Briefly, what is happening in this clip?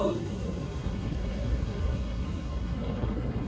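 Automatic car wash heard from inside the car's cabin.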